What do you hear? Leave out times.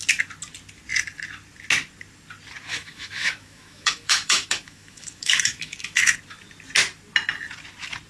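Eggshells being cracked with a kitchen knife blade over a glass bowl.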